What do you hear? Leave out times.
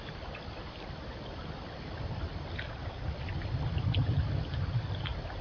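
White-tailed deer fawn wading in shallow pond water: scattered small splashes and sloshing steps over the steady hiss of a trail camera's microphone.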